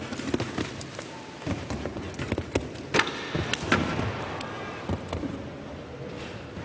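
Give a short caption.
A horse's hoofbeats cantering on arena sand, a run of thuds.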